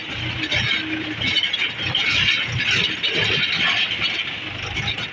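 Farm tractor's diesel engine running as the tractor drives along, a low uneven chugging with loose rattling on top.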